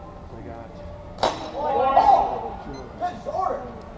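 A single sharp clash of longsword blades with a short metallic ring about one and a half seconds in, followed by a couple of raised voices calling out after the exchange.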